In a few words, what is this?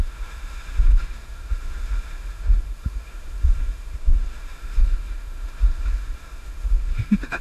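wind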